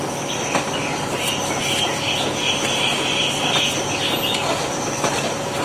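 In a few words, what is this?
insects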